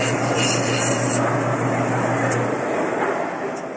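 Steady background noise of a busy indoor market hall, with a low hum that stops about two-thirds of the way through. The sound drops away near the end.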